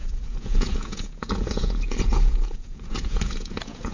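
Irregular crackling and crunching noise over a low rumble that swells about two and a half seconds in.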